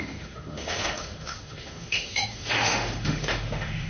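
Metal spoons clinking and tapping against ceramic bowls as tamarind water is spooned into panipuri shells: scattered light clinks, some with a short ring, and a brief crackling noise about two and a half seconds in.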